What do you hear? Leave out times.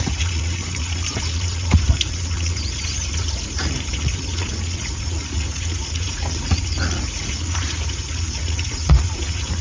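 Occasional knocks and scrapes of river stones being set into loose red soil by hand.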